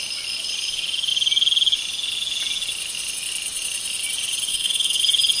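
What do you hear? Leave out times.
Night woodland sound from a trail camera, played back fast.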